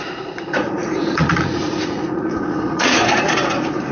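A countertop toaster oven's door is opened and a foil-lined aluminium pan is set onto its wire rack: a small clack about one and a half seconds in, then a louder metallic clatter about three seconds in, over a steady low hum.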